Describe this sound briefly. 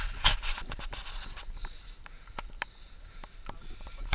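Handling noise on an action camera.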